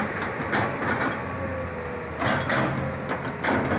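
Komatsu crawler excavator's diesel engine running steadily under work, with about four loud metallic clanks from the machine.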